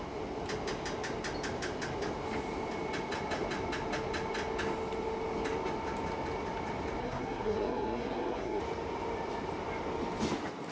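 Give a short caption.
A London Underground 1972 Mk2 stock train heard from inside the car while running at speed.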